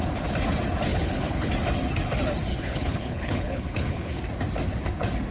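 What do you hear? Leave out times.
A train rolling over the track, its wheels clicking irregularly over rail joints with a steady rumble, the sound slowly fading.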